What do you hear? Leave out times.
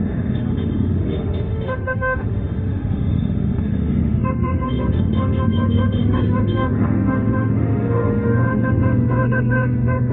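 Motorcycle engines running in a large group ride.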